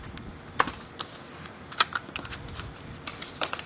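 Unboxing packaging being handled and cleared aside, a paperboard box tray and plastic-wrapped accessories: a string of irregular light clicks and taps, with sharper knocks about one and two seconds in and a quick cluster near the end.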